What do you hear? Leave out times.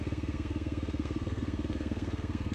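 2023 KTM 350 XC-F's single-cylinder four-stroke engine running hard on the throttle as the dirt bike is ridden.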